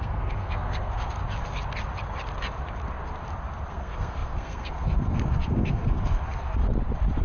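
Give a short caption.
Dogs at play on grass, giving short harsh play vocalisations.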